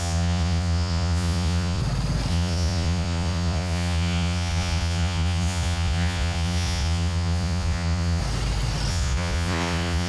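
Outdoor background: a steady low rumble with faint, short high chirps every second or two, and a brief rustle about nine and a half seconds in.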